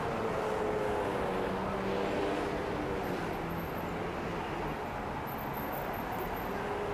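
Steady city street traffic noise: cars running past, with faint engine hum.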